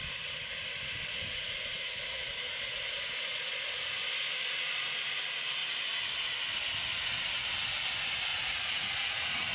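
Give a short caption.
Cessna 510 Citation Mustang's twin Pratt & Whitney Canada PW615F turbofans at taxi power: a steady jet whine and hiss.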